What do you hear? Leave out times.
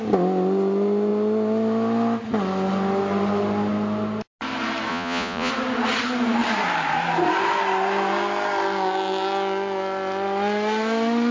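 Rally cars accelerating hard through a stage, each engine note climbing in pitch through the gears with short dips at the upshifts.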